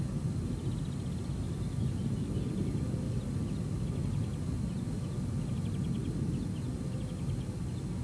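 Outdoor shoreline ambience: a steady low rumble, with faint rapid high trills coming in several short bouts.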